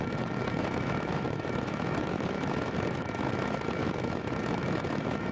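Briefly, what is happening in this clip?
Mercury Black Max 175 hp V6 two-stroke outboard running at steady high speed, with a constant rush of wind and water.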